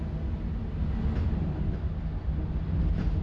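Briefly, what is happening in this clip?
Scania L94UB bus heard from inside the saloon while driving: the rear-mounted diesel engine runs steadily, its note rising and falling, with rattles and knocks from the bodywork and fittings.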